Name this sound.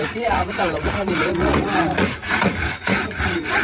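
handsaw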